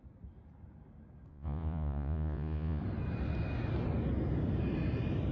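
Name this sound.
jet engine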